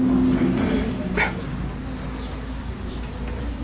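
A man's voice holding a long, steady note at the end of a verse of Quran recitation through a PA system. The note is strongest in the first second and then fades to a faint hum, with one short click about one and a half seconds in.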